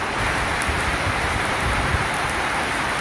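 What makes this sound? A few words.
rain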